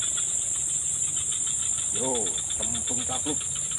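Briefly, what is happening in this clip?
Insects chirring steadily at a high pitch.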